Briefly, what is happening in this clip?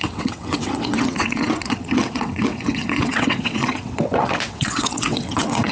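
Close-miked chewing of a mouthful of chewy jjolmyeon noodles with vegetables: a dense run of wet clicking mouth sounds and light crunches.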